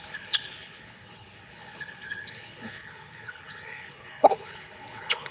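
Outdoor yard ambience with birds calling faintly in the background, a few small clicks, and one short loud knock about three-quarters of the way through.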